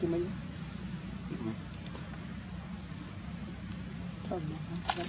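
Steady, high-pitched insect drone, one unbroken tone, over a low hum, with a few faint short calls and a sharp click about four and a half seconds in.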